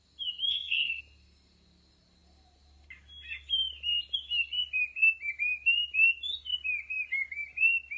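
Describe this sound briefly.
Puff-throated babbler singing.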